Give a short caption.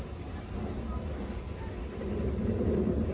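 Long Island Rail Road train running at speed.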